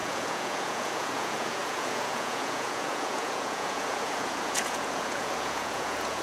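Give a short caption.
Fast, swollen muddy river rushing steadily.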